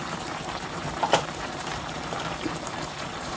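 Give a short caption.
A pot of chicken curry simmering on a gas stove, with a steady hiss of bubbling liquid.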